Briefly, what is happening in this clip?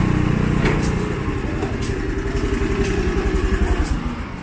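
Small motorcycle and scooter engines passing close.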